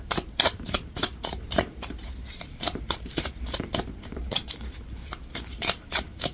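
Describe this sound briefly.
A tarot deck shuffled by hand: a long run of soft, irregular card clicks and slaps.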